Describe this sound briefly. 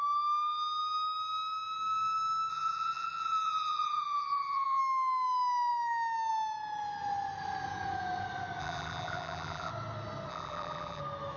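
Fire engine's siren wailing in slow rising and falling sweeps.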